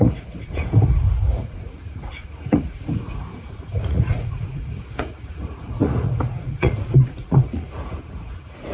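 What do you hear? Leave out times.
A knife cutting through a whole meat-stuffed cabbage, with irregular clicks and taps of the blade against the plate.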